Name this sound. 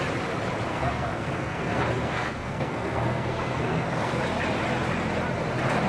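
backhoe loader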